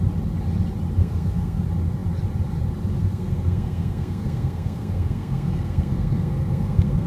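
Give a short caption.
Steady low rumble of a car's road and engine noise, heard from inside the cabin while driving at speed.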